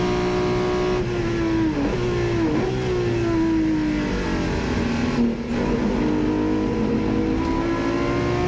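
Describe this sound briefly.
BMW M1 Procar's straight-six race engine at full throttle, heard from inside the cockpit.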